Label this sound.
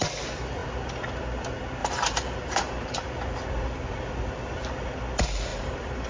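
airsoft rifle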